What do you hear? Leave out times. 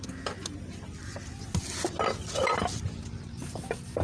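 Hand work on fresh clay roof tiles: a metal blade scraping and trimming the wet clay, with scattered sharp knocks and clatters as tiles and wooden pallets are handled.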